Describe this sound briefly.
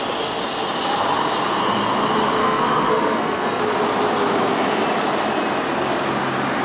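Diesel engine of a double-decker bus running as it passes close by and pulls away, over steady street-traffic noise.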